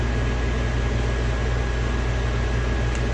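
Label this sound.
electrical hum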